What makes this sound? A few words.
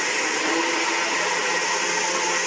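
blender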